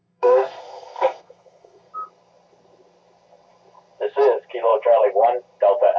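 Amateur-radio net traffic heard through a radio's speaker. A short burst of a voice with hiss comes about half a second in, and a brief beep about two seconds in. Another station starts talking about four seconds in.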